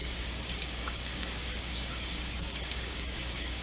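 Computer mouse clicking over near silence: two pairs of quick clicks, about two seconds apart.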